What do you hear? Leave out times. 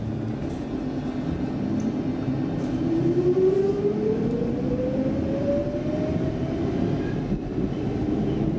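Stockholm Metro C14 train pulling out of a station, heard from inside the car.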